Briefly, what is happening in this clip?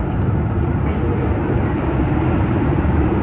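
Steady low rumbling background noise, with faint indistinct voices now and then.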